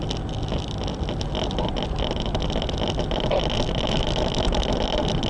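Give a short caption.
Off-road 4x4 driving on a rough gravel track: the engine running under a steady drone of tyres on loose stones, with frequent knocks and crunches from the bumpy ground.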